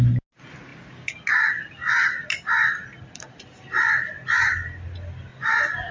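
Crow cawing: about seven short calls, mostly in pairs, with a few sharp clicks between them. A louder low-pitched sound cuts off about half a second in.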